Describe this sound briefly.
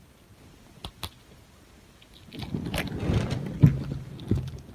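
A DVD set's packaging being crinkled and torn open by hand.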